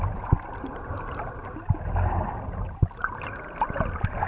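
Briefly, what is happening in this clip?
Water sloshing and gurgling around a camera submerged in the sea as a swimmer in fins moves along, muffled, with frequent small clicks and knocks.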